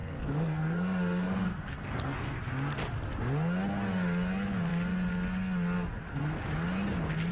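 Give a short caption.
Snocross racing snowmobile engine, heard close up from the rider's helmet camera, revving up and dropping back over and over as the throttle is worked through the track, over a heavy rush of track and air noise.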